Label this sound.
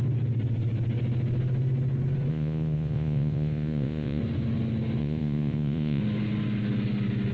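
haul truck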